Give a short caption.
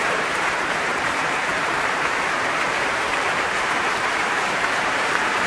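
Large concert-hall audience applauding steadily, welcoming the soloist onto the stage.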